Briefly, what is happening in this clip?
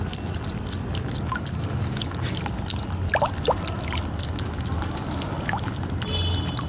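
Water jets from a small solar-powered floating fountain pump falling back into a tub of water: a steady splashing of many small droplets.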